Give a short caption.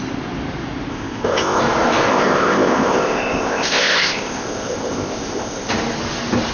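Street-food kitchen sounds: a steady hum with light clicks of utensils.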